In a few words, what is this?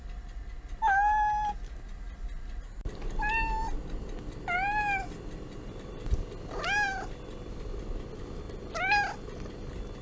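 cat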